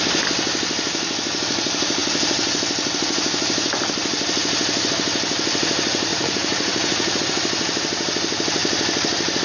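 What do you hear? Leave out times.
Band sawmill running and sawing mahogany logs into planks: a steady hum under the constant hiss of the blade cutting, dipping slightly now and then as pieces are fed through.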